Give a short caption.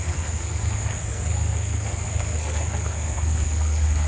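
Shallow creek water running steadily over a riffle.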